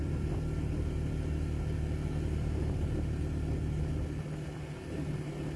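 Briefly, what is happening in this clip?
ATV engine running steadily under throttle while riding, with tyres rolling over gravel.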